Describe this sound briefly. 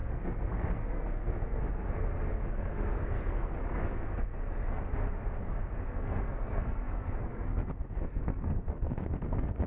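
Inside the passenger cabin of a moving bus: loud, steady engine and road rumble.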